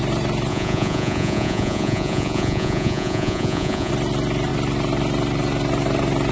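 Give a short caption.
Kohler gasoline engine of a portable bandsaw mill running steadily.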